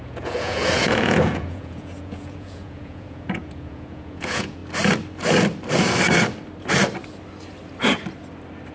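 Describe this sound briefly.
Cordless drill/driver driving screws in short bursts, alternating with runs of quick hammer taps seating the metal step cover of a van's sliding-door sill.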